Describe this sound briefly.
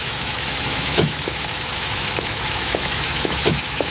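Steady rushing and splashing of a fountain as a car drives up and stops beside it.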